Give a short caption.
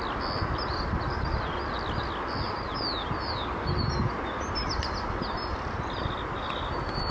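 Small birds chirping.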